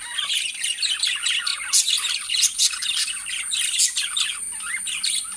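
A flock of budgerigars chattering and chirping continuously, many short calls overlapping, with a couple of louder sharp calls standing out about one and a half and three and a half seconds in.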